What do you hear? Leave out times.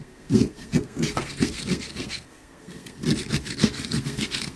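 Steel screwdriver tip scraping caked rust out of the inside of a chrome socket, in several bursts of quick strokes with short pauses between.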